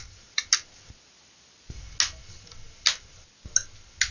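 Handling noise from a laptop display lid held in clamps: a series of sharp single clicks at uneven gaps over a light rumble of hands on the bench. The sound cuts out completely for under a second near the middle.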